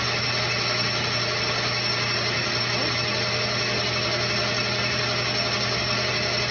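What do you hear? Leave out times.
Metal lathe running steadily while turning a steel round bar, with a constant motor and spindle hum.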